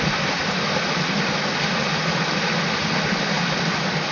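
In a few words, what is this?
waterfall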